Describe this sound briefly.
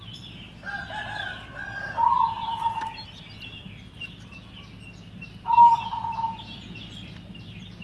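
Zebra dove (perkutut) cooing.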